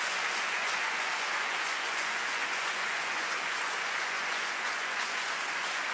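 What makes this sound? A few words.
audience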